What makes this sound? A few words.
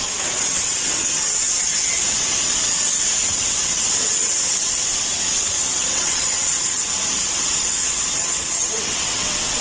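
welding arc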